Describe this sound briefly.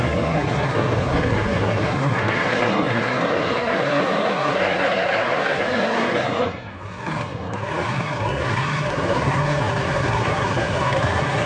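Drag race car engines running loud and steady.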